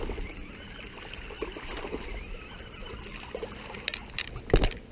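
A baitcasting reel being cranked steadily to bring in a hooked fish. About four to five seconds in come a few sharp splashes and knocks, the loudest near the end, as the fish thrashes at the surface.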